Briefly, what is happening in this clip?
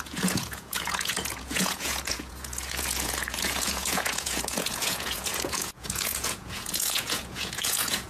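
Hands squishing slime.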